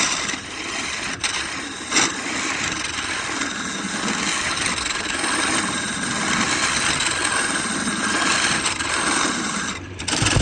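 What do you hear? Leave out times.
Wood lathe running while a turning gouge cuts into a spinning blank of coloured pencils set in epoxy: a rough, continuous cutting and scraping noise that swells and eases as the tool bites.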